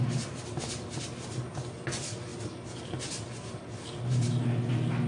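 A steady low hum that cuts out about half a second in and returns about a second before the end, with scattered light clicks and rustling of handled kitchen items while it is off.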